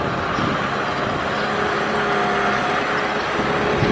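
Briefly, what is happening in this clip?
Tractor diesel engines running steadily under load while pulling rotary tillers through flooded paddy mud.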